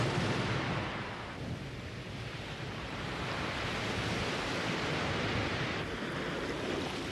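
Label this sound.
storm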